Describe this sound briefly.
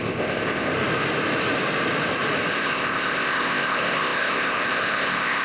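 Model jet's 80-newton Swiwin kerosene turbine running, a steady rush with a high whine on top.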